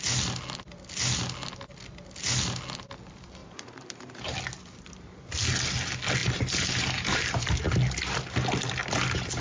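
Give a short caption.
Hands squishing and kneading clear green slime packed with white foam beads, a dense run of small crackles and squelches.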